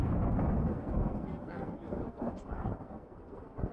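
A loud thunder-like crash and rumble that begins suddenly just before and slowly dies away, with faint voice-like sounds mixed into it.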